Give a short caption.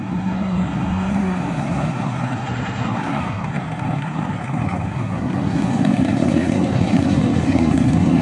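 Mega mud truck's engine revving hard, its pitch climbing and dropping again and again with the throttle as it drives.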